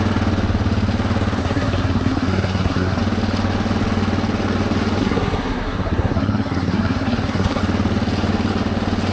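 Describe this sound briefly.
ATV engine running steadily at a low cruising speed, heard from the machine as it rides.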